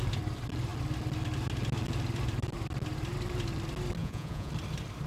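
Motorcycle engine of a Philippine tricycle (motorcycle with sidecar) running under way, a steady low drone with a rapid flutter. Its engine note holds, then drops away about three and a half seconds in.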